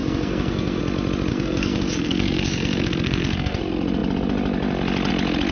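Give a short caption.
Stihl MS 400 C two-stroke chainsaw revving up and down.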